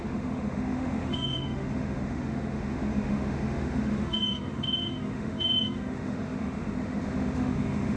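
Riken Keiki GX-8000 gas detector's buzzer giving short high beeps while it runs its air calibration: one near the start, one about one and a half seconds in, and three close together around four and a half to five and a half seconds in. Under them runs a steady low mechanical hum, with a click near the end.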